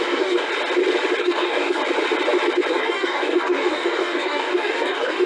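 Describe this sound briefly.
Electric kettle heating water towards the boil: a steady rushing noise with frequent small crackles, its strongest part fairly low in pitch. This is the noisy heating stage before the rolling boil.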